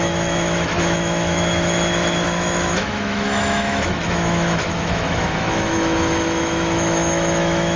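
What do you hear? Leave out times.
Porsche 997 GT3 Cup's flat-six engine running hard at high revs, heard from inside the race car's cockpit. Its pitch steps up and down several times with gear changes, and a thin high whine rides over it.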